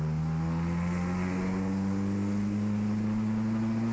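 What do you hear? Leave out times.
Chevrolet Kadett's engine with a straight-pipe exhaust (just the pipe, no mufflers) pulling under heavy throttle, its pitch rising slowly and steadily, heard from inside the cabin.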